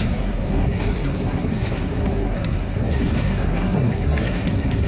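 Scania K230UB city bus under way, heard from inside the cabin: its five-cylinder diesel engine and ZF Ecomat 6HP504C six-speed automatic gearbox running with a steady low rumble, over small rattles and clicks from the interior fittings.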